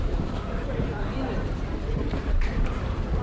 schulgebäude und schueler mittags, gang zur bushaltestelle
project: :resonanzen - neanderland soundmap nrw: social ambiences/ listen to the people - in & outdoor nearfield recordings
schulzentrum, gerresheimer landstrasse, 19 April 2008, 10:44